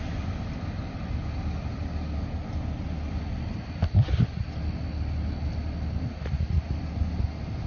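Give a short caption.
Vehicle engines running with a steady low rumble, as at a roadside with traffic and idling emergency vehicles.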